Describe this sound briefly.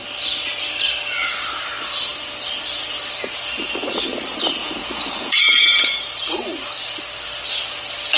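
Steel pitching horseshoes clanking against a metal stake and against each other.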